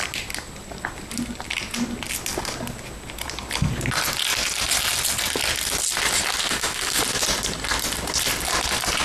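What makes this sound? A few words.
monkey chewing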